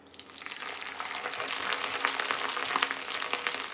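Dried squid pieces going into hot oil in a wok. The oil bursts into sizzling and crackling about a quarter second in, building within a second to a steady, dense frying hiss full of small pops.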